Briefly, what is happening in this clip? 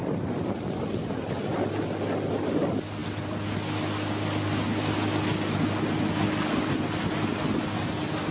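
Small motorboat running across open water: wind buffeting the microphone and water rushing past the hull over the motor.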